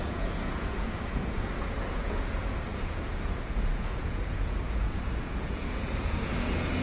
from Gangqian Station to Wende Station, then Go outside to the station, Traffic Sound
Please turn up the volume a little. Binaural recordings, Sony PCM D100+ Soundman OKM II